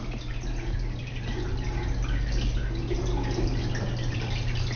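Water dripping and trickling in an aquaterrarium, irregular splashy drops over a steady low hum.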